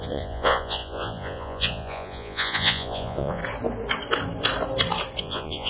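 People eating chicken biryani by hand: quiet chewing with scattered small clicks and smacks.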